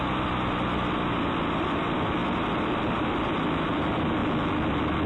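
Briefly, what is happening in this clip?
Motorcycle engine running while riding, its pitch slowly rising and falling a few times with the throttle, under a loud steady rush of wind and road noise.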